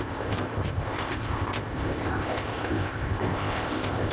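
A boat's engine running steadily under wind and sea-water noise, with a few sharp clicks or knocks scattered through.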